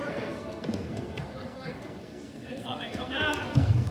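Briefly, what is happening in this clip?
Scattered spectator voices and calls in a school gym.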